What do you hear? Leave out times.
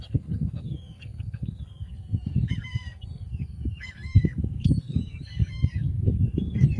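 A large flock of terns and other waterbirds calling over and over, many short, sharp calls overlapping.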